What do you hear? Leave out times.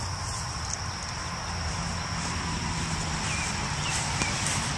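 Insects chirring steadily, a continuous high-pitched background sound.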